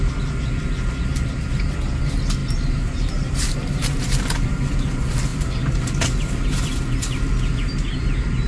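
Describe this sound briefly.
A steady low rumble.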